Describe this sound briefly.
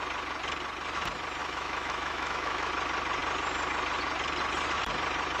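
Tractor engine running steadily at an even, idle-like pace.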